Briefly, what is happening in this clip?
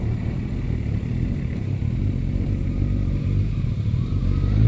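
Motorcycle engine heard from the rider's seat, running at low revs as the bike rolls slowly.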